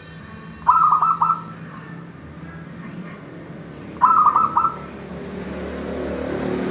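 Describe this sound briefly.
Caged zebra dove (perkutut) singing.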